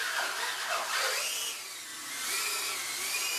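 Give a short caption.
Shendrones GeyserPhobe waterproof cinewhoop FPV drone, its motors and propellers whining as it drives across the water, the pitch wavering with throttle.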